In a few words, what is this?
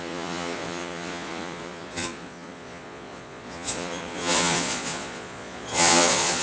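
sewing machine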